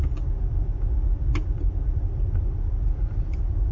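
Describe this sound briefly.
Small metal pry tools and spudgers clicking, tapping and scraping against the parts and frame of an opened iPhone 14 Pro as the charging port assembly is worked loose.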